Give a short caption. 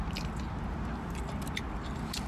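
A person chewing and biting into a burger close to the microphone, with scattered short wet mouth clicks and smacks, over a steady low rumble inside a car.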